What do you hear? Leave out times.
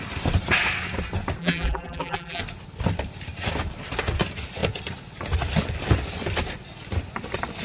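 Roof tear-off work: old asphalt shingles being scraped and pried loose, with irregular knocks, scrapes and debris clattering, over a steady engine hum.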